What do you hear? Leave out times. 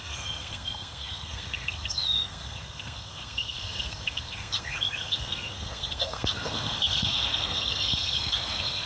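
Red-winged blackbird singing.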